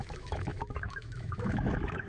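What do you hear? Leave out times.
Scuba diver breathing through a regulator underwater, heard from a camera in its housing.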